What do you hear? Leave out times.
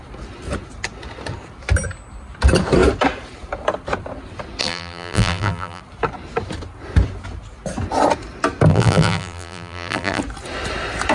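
Plastic parts of a Hyundai Palisade side mirror being handled and pressed together: scattered clicks, taps and knocks that come in several clusters.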